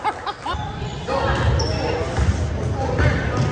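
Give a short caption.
A basketball being dribbled on a hardwood gym floor, repeated thuds under voices of players and spectators calling out across the gym.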